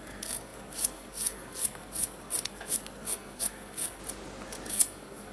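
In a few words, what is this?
knife cutting vegetable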